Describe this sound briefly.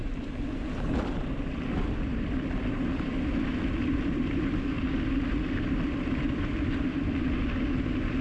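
Wind rushing over the microphone and tyres rumbling on dirt and gravel during a fast downhill run, a steady noise with a strong low hum.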